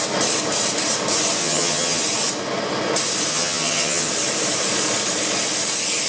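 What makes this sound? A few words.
spray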